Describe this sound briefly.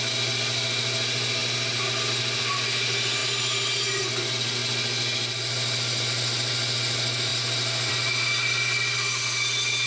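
Bench bandsaw running and cutting through a wooden rake handle.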